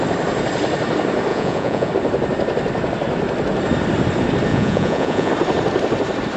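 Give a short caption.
CH-47 Chinook tandem-rotor helicopter running on the ground with its rotors turning: a steady, dense rotor beat over turbine noise.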